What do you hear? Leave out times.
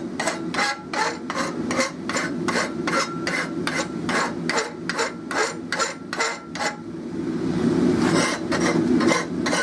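Hand file rasping back and forth across a forged steel hook.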